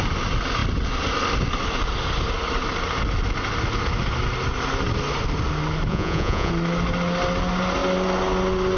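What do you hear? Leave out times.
Motorcycle engine, likely a BMW G650 Xcountry single, idling steadily in traffic.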